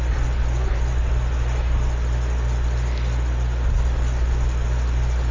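Room tone with a steady low hum, a faint click just after the start and a soft bump about three and a half seconds in.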